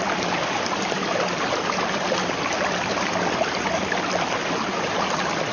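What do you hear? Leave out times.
Steady rushing-water noise like a flowing stream, even and unbroken throughout.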